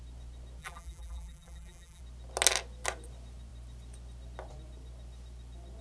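LEGO pieces being handled, giving a few small plastic clicks and knocks. The loudest is a sharp pair about two and a half seconds in, heard over a steady low hum.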